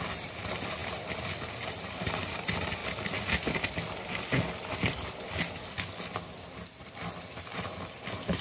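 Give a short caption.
Shark upright vacuum running with its bare hose wand on carpet, sucking up a pile of glitter, sequins, confetti and small plastic and wooden pieces. A dense, continuous rattle and clatter of debris racing up the hose rides over the motor's steady suction noise.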